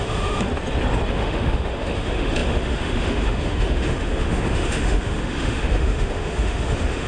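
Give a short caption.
Diesel engines of heavy earthmoving machinery running steadily.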